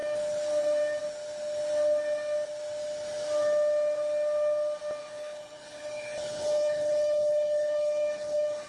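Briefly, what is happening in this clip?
CNC router spindle running at a steady high-pitched whine while the bit cuts grooves into a wooden panel.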